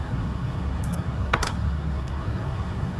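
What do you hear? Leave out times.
A few old American coins clinking against each other in gloved hands: a handful of light metallic clicks.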